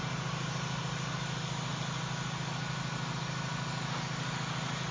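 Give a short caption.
Pressure washer running steadily under load, with the hiss of its jet spraying against the log wall as stripper is washed off the wood.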